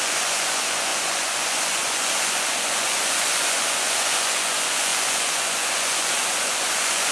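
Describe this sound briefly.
Mississippi River water pouring through the open gates of a dam spillway and churning into white water below: a loud, steady rush.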